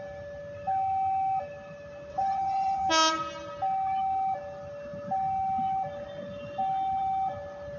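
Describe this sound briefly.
Level-crossing warning alarm sounding a steady two-tone ding-dong, alternating a lower and a higher tone, while a multiple-unit train approaches and passes.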